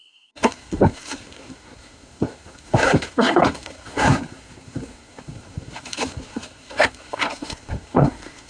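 Wooden boards being handled on a plywood workbench: scattered light knocks and scrapes of wood on wood, starting about half a second in.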